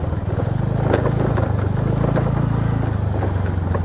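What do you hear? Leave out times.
TVS NTorq scooter's single-cylinder engine running as it rides over a loose gravel road.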